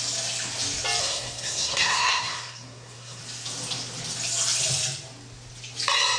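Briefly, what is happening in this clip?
A spatula stirring and scraping rice with herbs and lobster around a pan, in repeated separate strokes.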